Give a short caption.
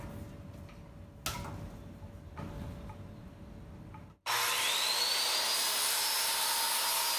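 Handheld circular saw: a few handling clicks.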